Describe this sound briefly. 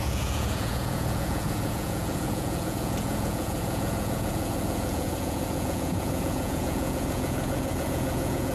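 Homemade forestry forwarder's diesel engine running steadily.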